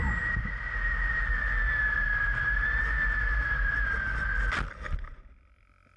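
Onboard sound of an EasyStar RC foam plane: its electric motor spins down at the start, then a steady rush of air as it glides in low. About four and a half seconds in, a sharp knock as it touches down hard in the grass and stops, after which only a faint steady high tone remains.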